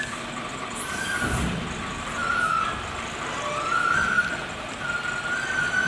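Steel squealing and groaning in wavering, uneven spells as a hook-lift truck shifts a waste-compactor container, over the low running of the truck, with a low thump about one and a half seconds in.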